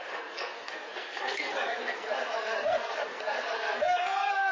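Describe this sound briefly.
Chatter of a group of onlookers in a large hall, several voices talking over each other.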